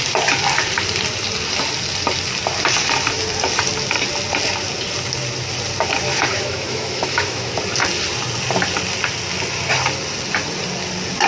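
Wooden spatula stirring and scraping chunks of boiled taro root in chilli-powder masala around a non-stick frying pan: irregular knocks and scrapes against the pan over a soft, steady sizzle, with a sharper knock near the end.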